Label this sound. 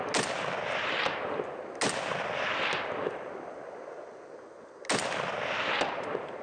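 rifle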